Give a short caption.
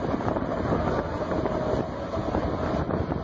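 John Deere 1050C crawler dozer's diesel engine running under load, with a steady rapid clatter and a wavering whine, as its rear ripper shanks tear through rooty ground.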